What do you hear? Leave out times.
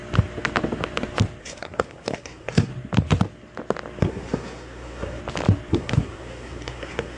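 Irregular sharp taps, clicks and knocks of close handling.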